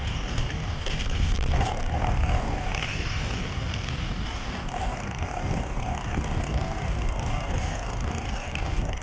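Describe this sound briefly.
Steady noise from a small action camera mounted low on a moving bicycle's frame: wind on the microphone, tyre and road vibration, and rattle from the mount.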